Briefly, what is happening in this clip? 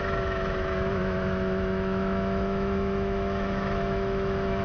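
Kawasaki Ninja H2's supercharged inline-four engine pulling hard under acceleration through a loud exhaust.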